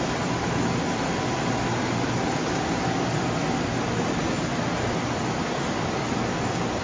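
Steady, even hiss of ventilation and equipment cooling fans, with a couple of faint steady tones through it.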